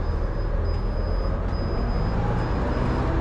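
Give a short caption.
1976 Leyland Leopard bus's Leyland 680 diesel engine running under way.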